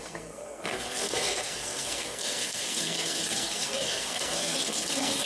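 A kitchen faucet runs into the sink, starting about half a second in as a steady rush of water. A single short click comes just before it.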